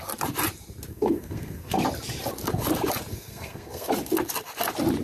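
Knives chopping and slicing fish into bait on wooden cutting boards: irregular knocks and short scraping cuts, several a second.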